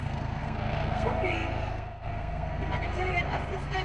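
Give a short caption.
Steady low engine drone from a low-flying military helicopter and ground vehicles, with people talking over it throughout.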